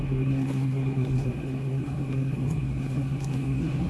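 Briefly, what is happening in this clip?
Steady low electrical hum of a supermarket refrigerated display case, with a faint high tone over it. A few light clicks and crinkles come as plastic-wrapped cheese packs are handled.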